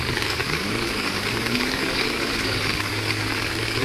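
Steady hiss of floodwater rushing and pouring through a breached bank, with a low steady hum underneath.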